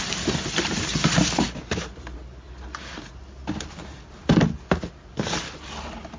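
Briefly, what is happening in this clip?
Tissue paper crinkling and rustling in several bursts as it is handled in a cardboard shoebox, with a few sharp knocks in between.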